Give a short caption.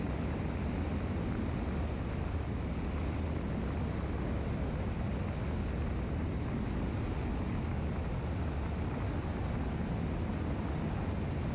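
Cessna 172 in flight: a steady engine and propeller drone under rushing airflow, heard from a camera mounted on the wing.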